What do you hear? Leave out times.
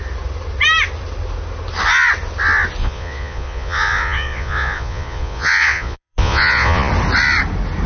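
Crows cawing over and over: short, harsh calls, some single and some in quick runs.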